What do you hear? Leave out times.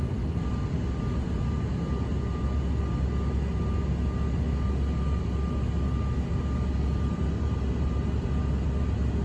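Cabin noise inside a Bombardier CRJ-900 on final approach: a steady low roar from the airflow and the rear-mounted CF34 turbofans, with a thin, steady whine above it.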